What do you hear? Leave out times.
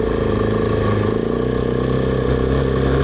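KTM Freeride dirt bike engine, heard through a microphone under the seat, revving up and dropping back again and again as the bike is ridden.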